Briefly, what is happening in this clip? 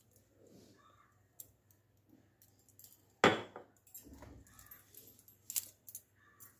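Kitchen utensils clinking as a metal spoon and small flavouring bottles are handled over a cooking pot.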